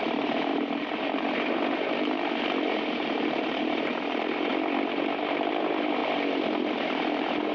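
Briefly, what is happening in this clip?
A Piper Aztec's twin piston engines heard from inside the cabin, running at high run-up power with the pitch wavering slowly.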